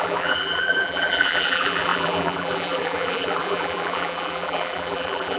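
A horse whinnying: one long high call starting about half a second in, held briefly then falling in pitch, ending in a lower note around three seconds in, over people talking.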